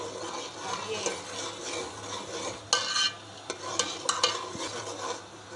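Metal ladle stirring a thick masala paste frying in oil in a metal pot, with a low sizzle; sharper scrapes and clinks of the ladle against the pot come about two and a half and three and a half seconds in.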